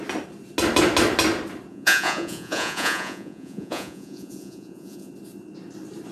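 Metal utensil clattering against a stainless-steel cooking pot: a quick run of clanks and clinks, densest about half a second in, with a few more knocks before it goes quieter over the last couple of seconds.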